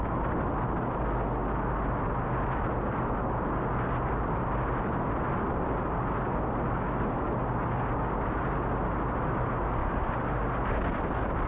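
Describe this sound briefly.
Loud, steady wind buffeting the microphone of a camera carried on a moving bicycle, a dense noise heaviest in the bass.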